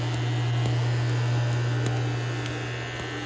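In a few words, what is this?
hair clipper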